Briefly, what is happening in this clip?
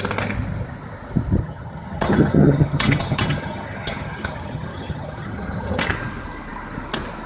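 Electric arcing between a tram's current collector and an ice-coated overhead wire. Irregular sharp cracks and snaps come as the tram tries to draw current to start, and the ice keeps breaking the contact. Stretches of low rumble come in a few times.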